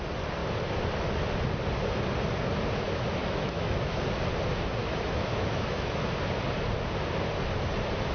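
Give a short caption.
Ocean surf breaking and whitewater washing in, a steady rush of noise, with wind buffeting the microphone.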